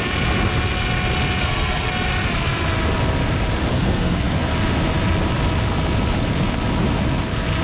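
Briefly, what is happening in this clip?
Electric motor and propeller of an Aeroscout RC airplane, heard from an onboard camera in flight: a steady whine over heavy rushing air noise.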